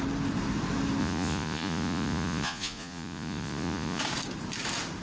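Caterpillar 336E excavator's diesel engine working under load as its sorting grab tears at a building's roof and upper wall, with cracks and crunching of breaking masonry and timber. A sharp crack comes about halfway through, after which the engine drops back, and a few louder cracks follow near the end.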